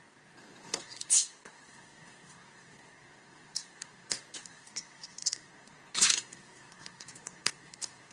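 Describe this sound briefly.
Small plastic LEGO bricks being handled and pressed together.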